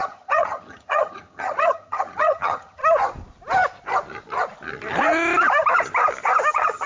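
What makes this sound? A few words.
dog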